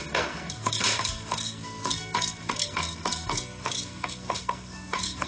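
Metal ladle stirring soup in a metal cooking pot, clinking against the pot's side about three times a second with a short ring on each knock.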